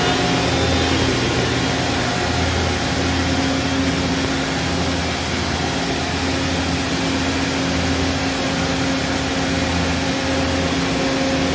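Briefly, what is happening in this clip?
Steady hum of a powered-up 2000 Okuma MX55VA vertical machining centre standing idle, not cutting.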